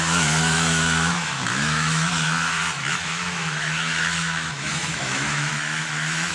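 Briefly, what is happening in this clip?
A sport quad bike's engine revving up and down again and again as the ATV spins and throws up sand.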